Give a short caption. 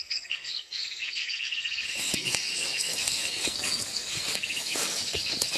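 Small birds chirping densely and without a break.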